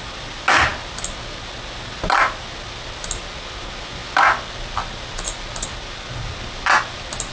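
Four different clap samples previewed one after another, each a single sharp hand-clap hit that dies away within a fraction of a second, spaced about one and a half to two and a half seconds apart. Faint computer clicks fall between them as the next file is selected.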